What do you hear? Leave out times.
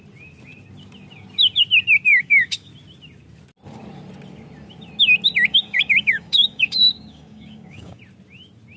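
Common iora (cipoh) singing.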